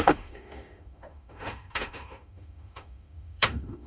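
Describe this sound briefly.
Scattered clicks, knocks and scrapes from a plastic butter tub and a non-stick frying pan being handled.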